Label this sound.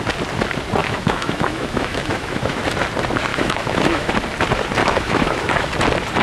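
footsteps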